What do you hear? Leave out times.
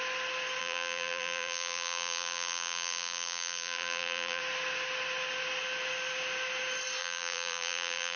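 Table saw switched on.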